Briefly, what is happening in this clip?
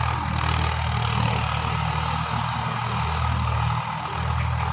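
Diesel tractor engines running steadily under load while pulling tillers through soil.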